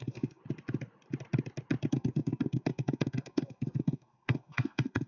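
Typing on a computer keyboard: a fast, dense run of keystrokes, then a few separate key taps about four and a half seconds in.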